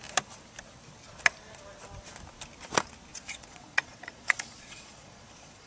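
A plastic zip tie and wires handled by hand as the tie is wrapped around a motorcycle frame tube and its end threaded: scattered, irregular light clicks and ticks, the sharpest about three seconds in.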